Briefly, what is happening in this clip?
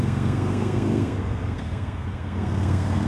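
City street traffic.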